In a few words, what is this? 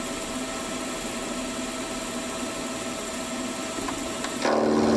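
milling machine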